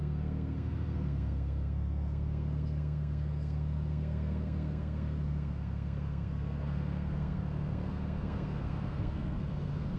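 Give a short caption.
Truck driving slowly: a steady low engine hum with road noise, the engine note shifting a few times as it slows and picks up speed.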